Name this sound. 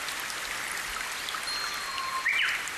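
stream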